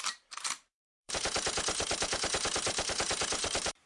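Gunfire: two single shots, then after a short gap a long automatic burst of about nine rounds a second that cuts off abruptly.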